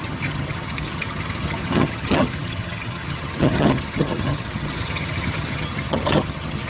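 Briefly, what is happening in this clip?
Steady hiss of bacon frying in a pan on a portable gas stove. Three sharp metallic clicks come from pliers working treble hooks onto a small timber lure.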